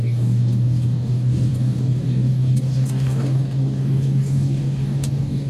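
Steady low drone inside the cabin of an Airbus A321 rolling slowly on the apron with its engines at idle. A few faint clicks sound in the cabin midway through.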